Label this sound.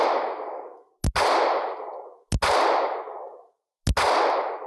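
pistol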